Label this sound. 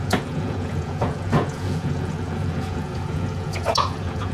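plastic container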